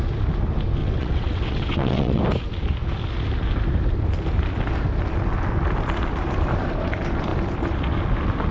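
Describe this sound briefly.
Wind buffeting the camera microphone as a steady low rumble.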